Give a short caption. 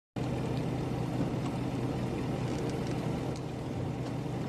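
Silence.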